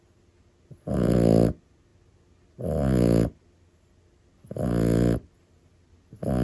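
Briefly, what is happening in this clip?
American bully puppy snoring in her sleep.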